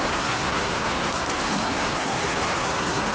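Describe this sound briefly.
Steady rain falling on a surface, an even hiss with scattered drop ticks.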